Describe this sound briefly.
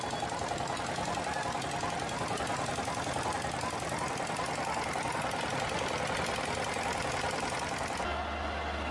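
Engine running with a rapid, even knocking, under a crowd's voices.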